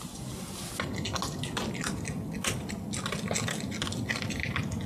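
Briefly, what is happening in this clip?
Tableware and cookware being handled.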